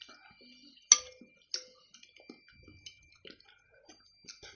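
Spoons clinking against soup bowls during a meal: three sharp taps with a ringing tone, near the start, about a second in and just under two seconds in, with smaller clicks between.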